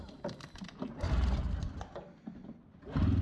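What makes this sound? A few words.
snowmobile engine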